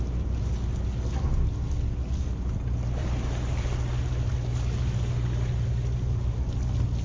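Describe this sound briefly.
A boat's engine running steadily with a low drone.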